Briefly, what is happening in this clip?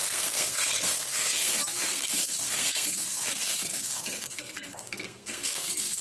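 Dosa batter sizzling on a hot cast-iron tawa while a ladle spreads it round in circles.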